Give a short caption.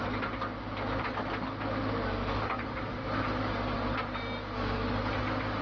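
ACE backhoe loader's diesel engine running steadily under load, heard from inside the operator's cab, with occasional knocks and clatter as the machine works.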